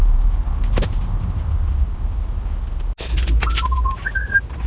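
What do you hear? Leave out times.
Handling noise as an aluminium track-saw rail is set on a sheet of plywood and clamped: scattered light knocks and taps.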